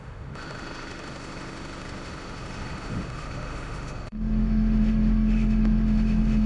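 Dala Dala minibus engine running while passengers climb aboard. About four seconds in it changes abruptly to a loud, steady low drone as the bus drives along, heard from inside the passenger compartment.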